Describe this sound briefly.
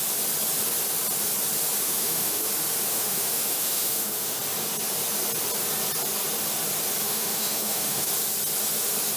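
Paint spray gun on a painting robot's arm hissing steadily as it sprays in a paint booth, over a faint steady hum.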